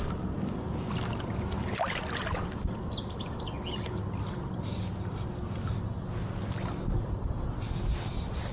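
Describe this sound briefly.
Steady flow of shallow river water around a wading angler, with a few brief swishes and knocks from stripping and casting fly line.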